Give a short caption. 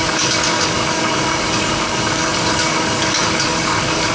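Irregular light clicking and clatter of small metal parts being handled, over a steady electrical hum from workshop machinery.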